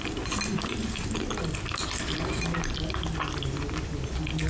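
Metal spoon clinking and scraping quietly in a glass bowl of peas, with soft chewing and small mouth clicks.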